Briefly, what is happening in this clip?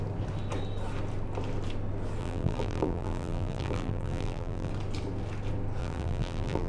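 A hand kneading a wet mix of fish roe, chopped onion, spices and gram flour in a steel bowl: soft squishing with irregular light taps against the bowl, over a steady low hum.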